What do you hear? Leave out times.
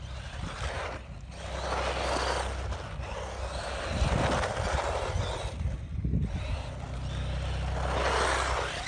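Tamiya DT-03 Neo Fighter electric RC buggy driving over rough concrete bumps: motor and gear whine with tyre noise on concrete, swelling and fading as it speeds up and slows.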